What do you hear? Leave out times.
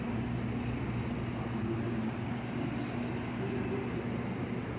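Steady roar and hum of a glass studio's gas-fired glory hole and ventilation.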